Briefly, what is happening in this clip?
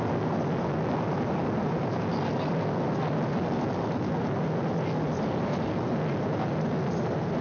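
Steady in-flight cabin noise of a Boeing 777: engine and airflow drone with a low hum under a broad hiss.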